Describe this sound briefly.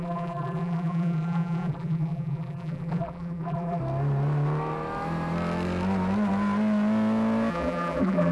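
Lada 2107 rally car's 1.6-litre Béreš-built engine pulling hard, heard from inside the cabin.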